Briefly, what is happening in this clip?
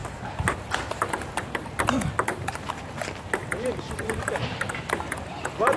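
Table tennis rally: the ball clicking off paddles and the table in quick, irregular succession.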